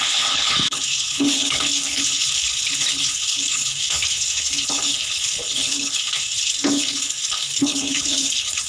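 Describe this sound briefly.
Prawns sizzling in hot oil in an aluminium kadai, with a steel ladle repeatedly clicking and scraping against the pan.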